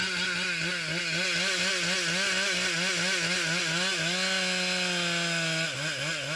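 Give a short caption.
Husqvarna 372XP two-stroke chainsaw running at high revs.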